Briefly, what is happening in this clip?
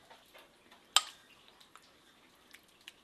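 Dishes and utensils clinking and knocking at an irregular pace.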